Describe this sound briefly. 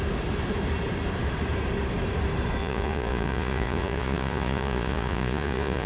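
Freight cars of a CSX manifest train, tank cars and covered hoppers, rolling past with the steady rumble of steel wheels on rail and a clickety-clack over the rail joints.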